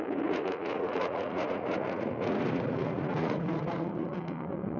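F-35A's F135 afterburning jet engine passing overhead in afterburner: loud, steady jet noise with a rapid crackle running through most of it.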